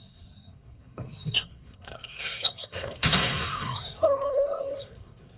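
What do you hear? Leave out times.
Shelter dogs in their kennels whining in high, wavering tones.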